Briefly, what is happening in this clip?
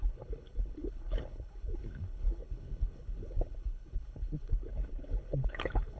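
Underwater sound picked up by a swimmer's camera: muffled low rumbling and gurgling of water and movement, with scattered soft knocks.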